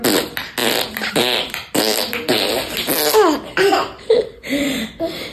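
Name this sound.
human voice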